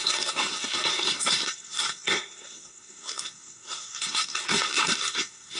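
Long-poled dodos chisel working at the base of oil palm fronds: rustling and tearing of palm leaves, then a few sharp strikes, the loudest about three quarters of the way through.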